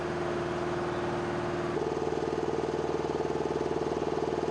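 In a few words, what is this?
machinery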